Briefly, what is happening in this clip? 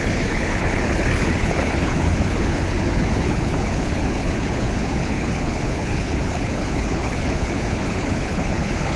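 Muddy floodwater rushing steadily across a road and cascading over its edge.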